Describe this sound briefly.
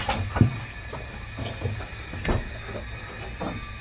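A handful of light, scattered metallic clicks and taps from valvetrain parts on the exposed cylinder head of a Chevy V8 being handled during a valve stem seal job. The engine is not running.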